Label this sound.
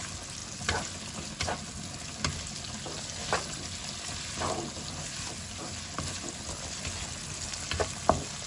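frying pan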